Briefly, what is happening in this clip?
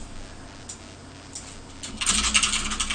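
Typing on a computer keyboard: two runs of rapid key clicks.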